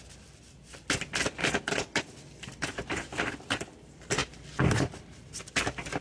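A deck of tarot cards being shuffled by hand, packets pulled from one hand into the other, in quick runs of short card slaps and flicks. It starts about half a second in, with the loudest slap about four and a half seconds in.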